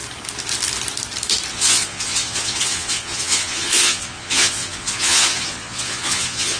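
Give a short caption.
Packaging being pulled off and crinkled by hand, with irregular rustling and scattered sharp handling clicks.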